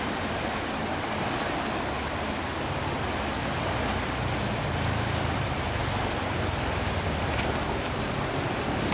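Steady rush of a muddy river flowing fast beneath a bridge, with a thin high tone held through it and a few faint ticks near the end.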